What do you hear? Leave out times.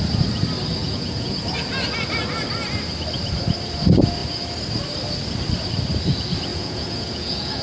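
A steady high-pitched insect chorus, with several short low bursts of noise over it.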